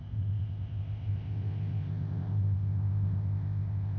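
Ford Falcon XR6 Turbo's turbocharged straight-six heard from inside the cabin while driving, its note rising slowly under light acceleration, then stepping down in pitch about two and a half seconds in as the car changes up a gear, and holding steady after that.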